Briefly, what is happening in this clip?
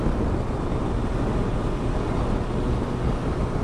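1999 Suzuki Hayabusa's inline-four engine running at a steady cruise under heavy wind rush on the bike-mounted microphone.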